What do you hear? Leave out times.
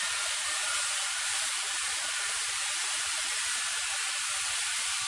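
Steady hiss of compressed air from a pneumatic vulcanizing machine, running evenly throughout.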